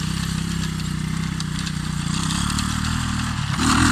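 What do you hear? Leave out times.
Bashan 200cc quad's engine running.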